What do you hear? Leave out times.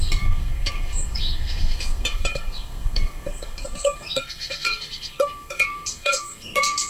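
Farmyard sounds: livestock bells clinking and ringing over and over, with birds chirping.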